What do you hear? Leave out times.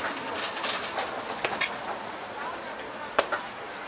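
Cooking utensils clicking and knocking at a hotteok griddle, a handful of sharp knocks spread through, over a steady hiss and faint background voices.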